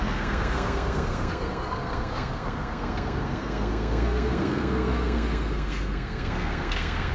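Street traffic with a heavy vehicle's engine running close by: a loud, steady low rumble.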